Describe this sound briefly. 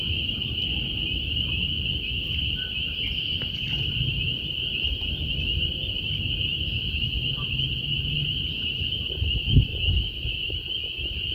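A steady, high-pitched chorus of calling frogs, unbroken throughout, over a low rumble of wind on the microphone.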